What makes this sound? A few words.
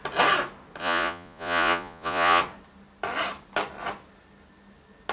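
metal file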